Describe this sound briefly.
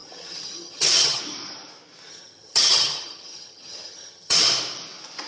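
Barbell loaded to 225 lb landing on rubber gym flooring between deadlift reps.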